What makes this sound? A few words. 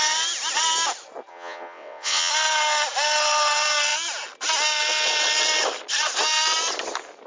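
jigsaw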